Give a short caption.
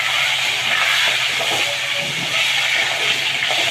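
Bitter gourd pieces sizzling steadily in hot oil in a kadai.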